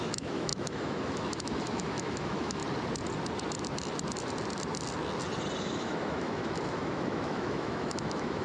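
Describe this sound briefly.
Fast river current rushing over rocks, a steady even wash of water.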